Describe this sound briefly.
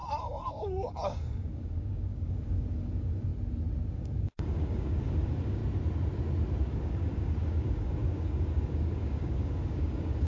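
Steady low rumble of road and engine noise heard inside a moving vehicle's cabin.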